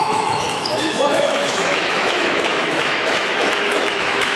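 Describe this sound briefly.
Table tennis rallies: the celluloid ball clicking repeatedly off rubber-faced bats and the table top, with voices carrying through the hall.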